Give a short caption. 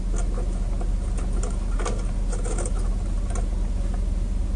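Light clicks, taps and scrapes of the metal microphone base and its wires being handled on a workbench.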